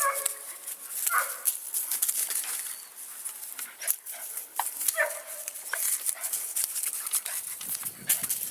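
Puppy giving short, scattered yips and whines as it chases and pounces on a feather lure, over a constant crackle of dry leaves and grass underfoot.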